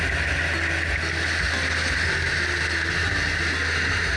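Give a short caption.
Farm tractor's engine running steadily, a constant low drone.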